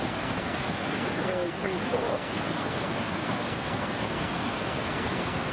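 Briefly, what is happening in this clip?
River white water rushing over rock ledges in rapids and a small cascade.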